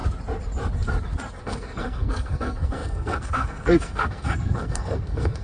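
Belgian Malinois dog panting hard, out of breath from running after a ball.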